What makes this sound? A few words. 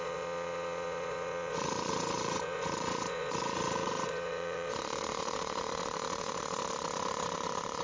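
air compressor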